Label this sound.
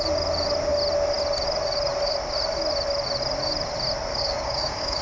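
insects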